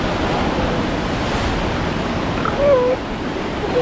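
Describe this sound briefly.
Ocean surf breaking and washing up a sandy beach, with wind on the microphone.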